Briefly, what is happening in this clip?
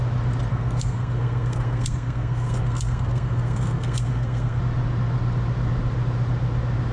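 Safety wire pliers twisting and pulling safety wire tight.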